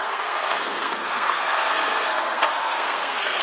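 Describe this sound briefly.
Road traffic going by close at hand.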